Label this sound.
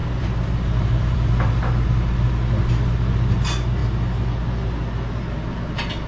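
kitchen utensils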